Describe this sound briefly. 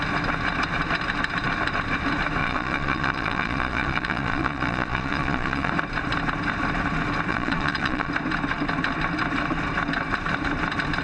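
Britt-chassis dirt-track modified race car's engine running hard at racing speed, heard from inside the cockpit: a loud, steady engine noise.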